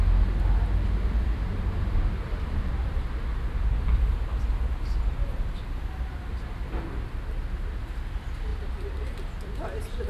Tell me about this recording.
gastronomie mit tischen auf der strasse, gesprächsfetzen, die küchenklingel, verkehr, soundmap nrw - social ambiences - sound in public spaces - in & outdoor nearfield recordings